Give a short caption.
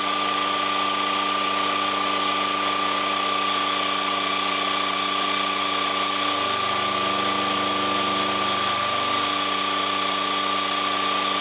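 Industrial Hobbies manual milling machine running.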